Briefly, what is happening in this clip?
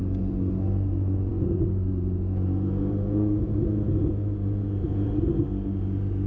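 Ferrari 488 Spider's 3.9-litre twin-turbo V8 running through a Capristo straight-pipe exhaust with muffler and catalytic converters deleted, cruising at low speed with a deep, steady drone.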